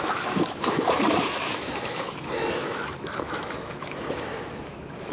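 A large hooked fish thrashing and splashing at the water's surface as it is reeled in to the bank, loudest between a half and one and a half seconds in.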